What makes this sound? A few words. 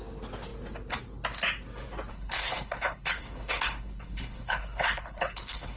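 cordless drill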